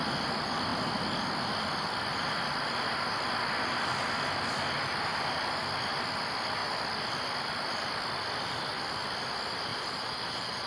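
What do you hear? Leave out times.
Crickets chirping steadily in a continuous high, pulsing chorus.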